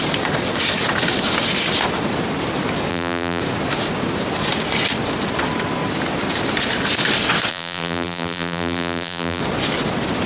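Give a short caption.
Paper bags and sheets of patterned paper rustling and sliding against each other as they are shuffled and stacked by hand, in short scattered rustles over a faint steady hiss.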